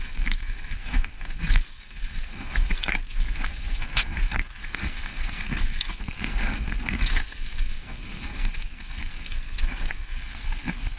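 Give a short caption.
Mountain bike running fast downhill on a dirt singletrack: a steady wind rumble on the microphone with tyres rolling on dirt, and the bike rattling with frequent sharp clacks as it hits roots and bumps.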